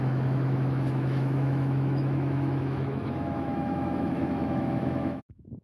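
Tractor engine running steadily under load, heard from inside the cab, with a steady low drone; it cuts off suddenly about five seconds in.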